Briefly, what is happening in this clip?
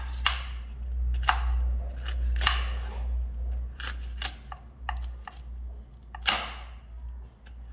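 Knife chopping through hard, ripe noni fruit.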